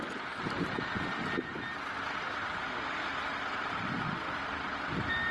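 Vintage farm tractor engine running steadily as it pulls a plough, with a single sharp knock just before one and a half seconds in.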